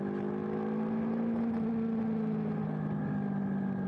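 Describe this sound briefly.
Yamaha R25's parallel-twin engine running while riding, its note rising as the bike accelerates and sinking slowly as the throttle eases, with two such climbs.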